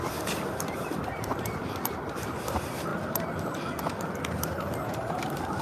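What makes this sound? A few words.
siren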